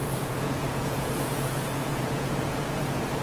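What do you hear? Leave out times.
Gas-fired glory hole and studio fans running with a steady rushing noise over a low hum.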